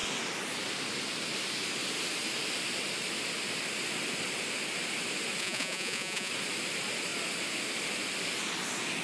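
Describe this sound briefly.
Wadsworth Falls, a waterfall pouring into a foaming pool.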